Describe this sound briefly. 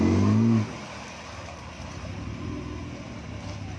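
Jeep Wrangler Rubicon engine revving hard again and again under load as it drives through mud and water. Each rev rises and falls in pitch.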